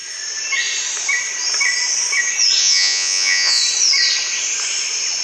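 Jungle ambience fading in: birds calling and insects buzzing, with a short chirp repeated about twice a second and falling whistles above it. Near the end a deeper sound joins in.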